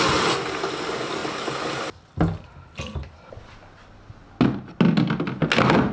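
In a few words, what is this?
water tap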